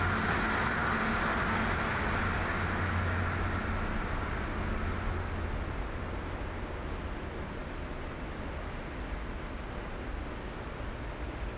Meljski Hrib, Maribor, Slovenia - waiting for river gulls to give some voice
road and river sonic scape, Drava is very shallow and fast here, gulls find their standing stones here
8 August 2013, 07:23